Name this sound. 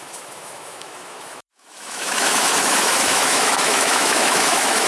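creek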